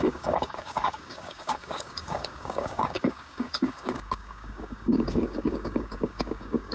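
Close-miked crunching and chewing of dry, crumbly chalk-like chunks: a string of sharp, crisp crunches. About halfway through, crunching of harder beige clay-like chunks begins over a low hum.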